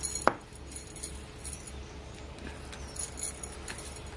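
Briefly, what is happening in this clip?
Small clinks and taps of painting tools being handled on a tabletop.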